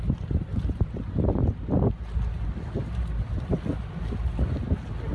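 Wind buffeting the microphone: a heavy, uneven low rumble that swells and drops in gusts.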